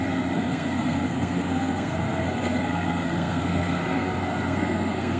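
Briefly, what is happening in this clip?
Compact rice combine harvester's engine running steadily under load.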